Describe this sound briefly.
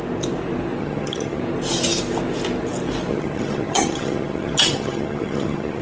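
Crisp green apple slices being bitten and chewed close to the microphone.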